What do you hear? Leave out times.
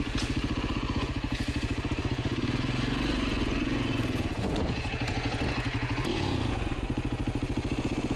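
Beta RR 450 enduro dirt bike's single-cylinder four-stroke engine running while being ridden.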